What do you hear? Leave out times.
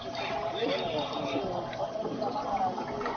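Indistinct voices of several people talking over one another.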